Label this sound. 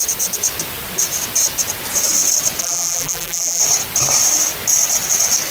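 pencil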